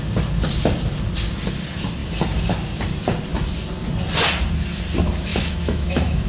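Flat steel shovel scraping and scooping through a pile of dry cement-and-sand mix on a concrete floor: a run of short scrapes and clinks, with one longer, louder scrape a little before four and a half seconds in. A steady low rumble runs underneath.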